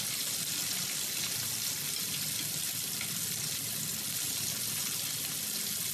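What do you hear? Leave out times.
Chicken wings deep-frying in hot oil in a pan: a steady sizzling and bubbling that holds evenly throughout.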